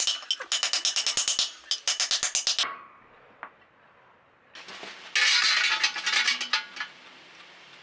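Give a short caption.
A run of metalworking sounds.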